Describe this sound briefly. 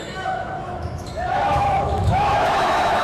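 Volleyball rally in a gymnasium with echo: sharp smacks of the ball being hit and players shouting.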